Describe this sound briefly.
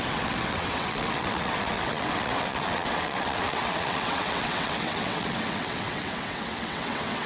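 Heavy storm surf breaking against a seawall and washing over a flooded patio.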